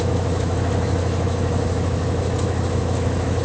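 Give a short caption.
Consul Maxi Economia 13 kg (CWE13) top-loading washing machine running with a steady, even hum and no agitation strokes, as in its drain-and-spin stage before the first rinse.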